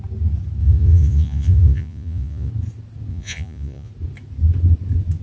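A bolt being fitted by hand to a timing chain tensioner: a few scattered sharp clicks of parts and tool over low rumbling handling noise that swells twice.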